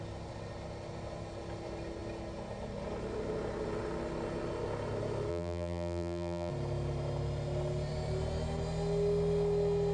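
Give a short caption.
Excavator-mounted vibro hammer running on a steel pile, driven by the excavator's engine and hydraulics.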